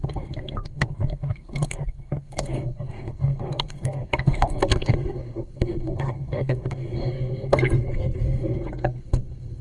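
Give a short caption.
Underwater noise picked up by a handheld camera: the scuba diver's exhaled bubbles rumble and gurgle in irregular surges, with frequent sharp clicks and knocks as the camera and dive gear knock together.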